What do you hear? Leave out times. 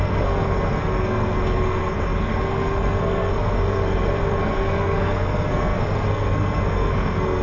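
Heuliez GX 327 city bus idling steadily at a stop, with a low engine hum.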